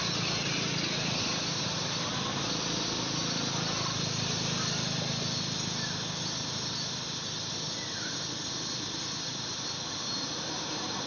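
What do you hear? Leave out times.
Outdoor forest ambience of insects chirping steadily.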